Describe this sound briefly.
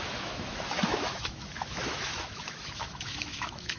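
Small waves washing onto a sandy beach.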